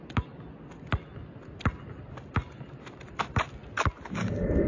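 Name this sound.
basketball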